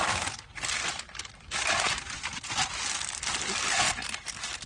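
Plastic packaging crinkling and rustling in irregular bursts as it is handled and opened.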